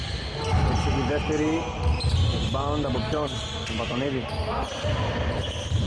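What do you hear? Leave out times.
Sounds of a basketball game on an indoor court: the ball bouncing and players moving on the floor.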